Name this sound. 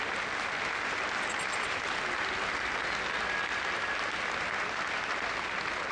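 crowd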